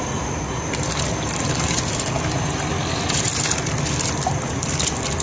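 Red and yellow lentils being tipped from a bowl into a pot of boiling water, splashing and crackling from about a second in and loudest a little past the middle, over the steady noise of the boil.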